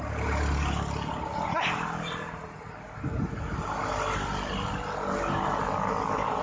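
Motorcycle engines passing close by, the loudest overtaking near the end with a rising engine note. There is a sharp click about two seconds in.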